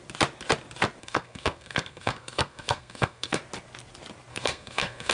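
A deck of cards being shuffled by hand: a run of short, irregular card slaps and clicks, about three a second, with a brief lull a little past the middle.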